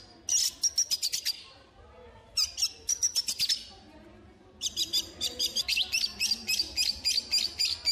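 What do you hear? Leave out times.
Long-tailed shrike singing.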